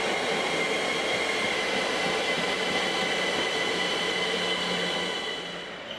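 ÖBB Cityjet (Siemens Desiro ML) electric multiple unit running past, its traction electrics giving a steady high whine over the rumble of wheels on rail. The sound drops away about five and a half seconds in.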